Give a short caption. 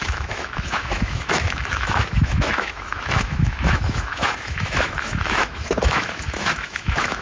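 Footsteps of people walking on a gravelly, rocky trail: irregular steps on grit and stone, with repeated low rumbling noise underneath.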